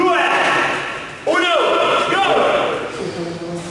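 Raised men's voices calling out in an echoing gym hall, with sudden thuds of gloved strikes on pads, the sharpest about one and a half seconds in.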